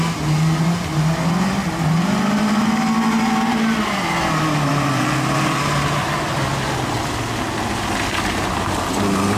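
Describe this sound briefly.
FSO Polonez Caro rally car's engine being driven hard through tight turns, revved up and dropped back over and over.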